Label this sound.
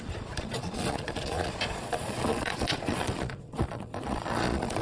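sewing machine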